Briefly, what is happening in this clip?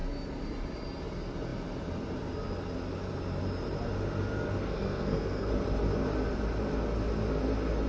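Pratt & Whitney PT6A turboprop engine of a DHC-6 Twin Otter floatplane starting up, heard from inside the cockpit.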